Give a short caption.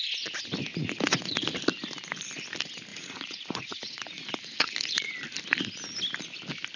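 A dense chorus of small songbirds chirping and twittering without a break, over a light crackle of small clicks.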